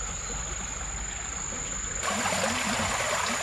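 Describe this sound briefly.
Insects, crickets or similar, calling in a steady, continuous high-pitched chorus.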